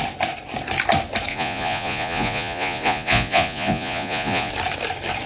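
A whisk beating egg and milk in a bowl: quick, uneven clicks and taps of the whisk against the bowl, with a few louder ones a little past halfway.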